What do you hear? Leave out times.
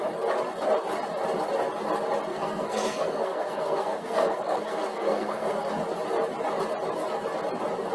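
Stationary exercise bike running steadily under constant pedaling at a 160-watt load: an even mechanical whir with no break.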